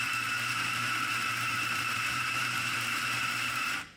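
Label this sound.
coffee grinder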